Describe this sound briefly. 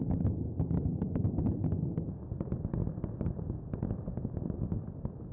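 Aerial fireworks barrage: dense, rapid, overlapping bangs and crackling from bursting shells over a continuous rumble.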